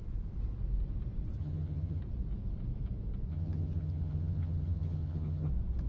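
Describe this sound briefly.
Airliner cabin noise during landing: a steady low rumble of the engines and rushing air.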